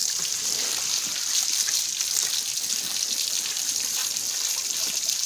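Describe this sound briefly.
A jet of water from a hose spraying and splattering onto a cow's wet hide and the ground: a steady hiss.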